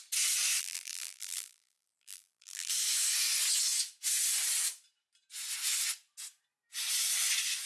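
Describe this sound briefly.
Compressed-air blow gun blasting out the nooks and crannies of an aluminium engine case: a string of short hissing bursts.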